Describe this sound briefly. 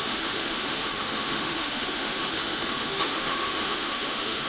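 Vertical band saw running and ripping lengthwise through an old acacia log: a steady mechanical drone with a faint whine.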